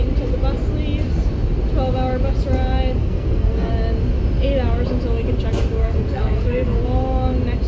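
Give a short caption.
Busy underground railway station and train.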